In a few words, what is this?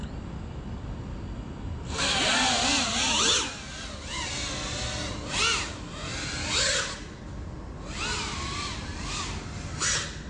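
drone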